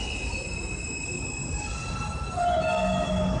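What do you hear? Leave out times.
R160 subway train pulling in and braking to a stop.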